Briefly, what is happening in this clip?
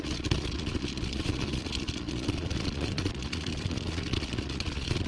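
Mountain bike descending a downhill trail: a steady low rumble of wind and tyres rolling over the trail, with constant small rattles and knocks from the bike.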